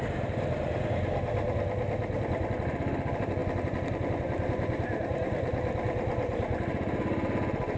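Motorcycle engine running steadily, a fast, even pulsing heard close up from the rider's own bike.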